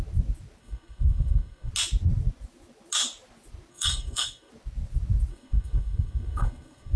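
A thin wooden stick knocking and scraping in a plastic cup: five or so short, sharp clicks, two of them close together about four seconds in, over low dull bumps.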